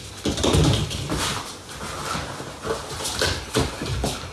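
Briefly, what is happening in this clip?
German Shorthaired Pointer puppy scrambling on a wooden floor and mat as it grabs and mouths training dummies: a run of irregular clicks, taps and soft thumps.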